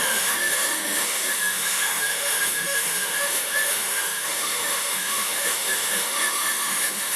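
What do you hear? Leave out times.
Electric angle grinder with a wire brush scouring rust off a steel sheet: a continuous motor whine with the scratch of the wires on the metal, wavering in pitch as the tool is pressed and moved.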